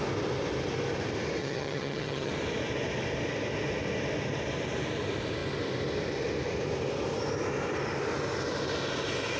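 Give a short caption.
Electric trains moving through a large railway station: a steady rumble and hum.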